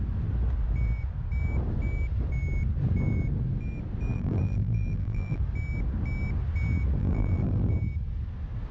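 Paragliding variometer beeping steadily at about two short high beeps a second, signalling lift, over heavy wind noise on the microphone; the beeping stops shortly before the end.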